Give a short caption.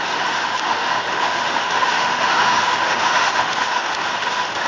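Riding noise on a Suzuki Address 110 scooter in the rain: a steady rush of wind and wet-road hiss on the microphone.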